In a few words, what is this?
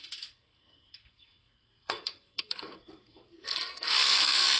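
power ratchet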